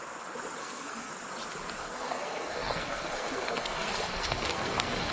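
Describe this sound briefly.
River water flowing and rippling steadily, close to the microphone.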